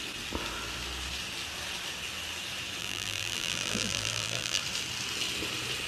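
Vintage 1970s Tomix N-gauge model train running at its top speed, its small motor and wheels giving a steady mechanical whir with a few faint clicks. The old set is really loud.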